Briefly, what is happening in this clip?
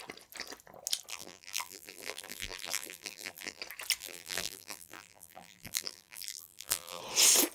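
Close-miked eating sounds.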